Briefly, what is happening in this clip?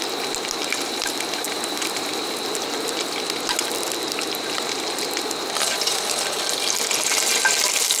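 Wieners sizzling in a frying pan over a single gas camp burner: a steady frying hiss with scattered sharp clicks and pops.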